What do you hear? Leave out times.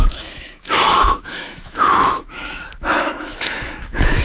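Climber breathing hard from the effort of crack climbing.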